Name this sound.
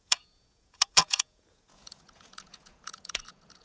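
airsoft rifle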